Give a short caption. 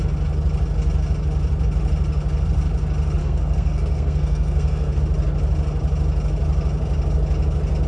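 A train's engine running steadily at idle: a constant low hum with no change in pitch.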